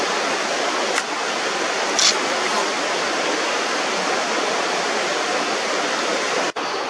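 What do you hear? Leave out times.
Steady rush of a creek's running water.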